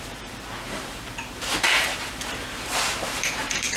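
Hand tools and metal parts being handled on the engine: a louder clunk about two seconds in, then a few light metallic clinks near the end.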